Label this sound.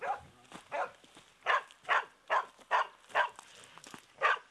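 dog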